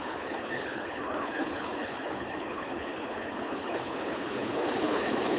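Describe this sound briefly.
Freight train wagons rolling past close by.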